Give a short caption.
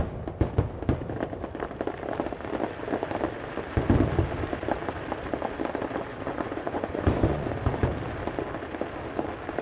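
Aerial fireworks bursting.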